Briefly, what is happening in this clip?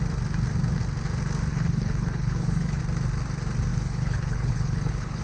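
Motorbike engine running steadily while riding, mixed with wind noise on the microphone.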